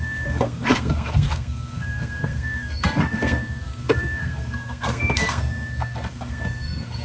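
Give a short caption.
Kittens scratching and pawing through granular cat litter in a plastic litter box: irregular short scratchy rustles and scrapes over a steady low hum.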